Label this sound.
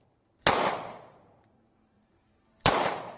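pistol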